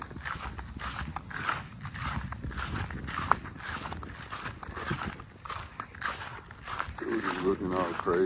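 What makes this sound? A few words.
footsteps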